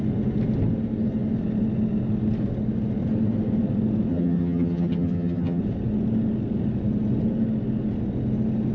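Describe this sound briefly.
Bobcat E42 mini excavator's diesel engine running steadily as the arm and bucket work, heard from inside the cab as a steady drone.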